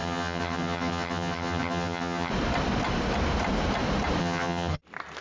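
Steady ticking, about three clicks a second, over a constant background hum; the sound cuts out abruptly about five seconds in.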